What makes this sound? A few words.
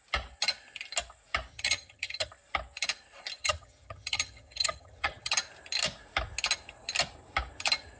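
shop press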